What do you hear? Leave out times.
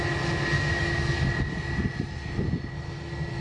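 Airbus A320's two turbofan engines running at low taxi power: a steady whine over a low rumble.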